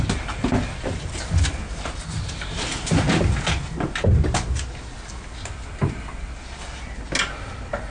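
Scattered clunks and clicks of tools and metal parts being handled around a car's engine bay, with the loudest knock about three seconds in.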